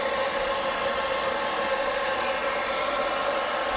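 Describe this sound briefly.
Handheld hair dryer running steadily: an even blowing hiss with a steady motor whine of several held tones.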